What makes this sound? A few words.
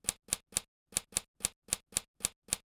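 typewriter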